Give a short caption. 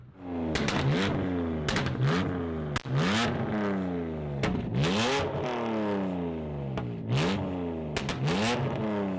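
Tuned BMW M2 Competition's twin-turbo straight-six, decatted, with TTE740 turbos and an Akrapovic exhaust.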